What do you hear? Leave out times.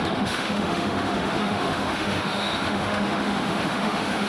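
Concrete mixer running, its rotating drum tumbling a load of stone chips. The noise is loud and steady throughout.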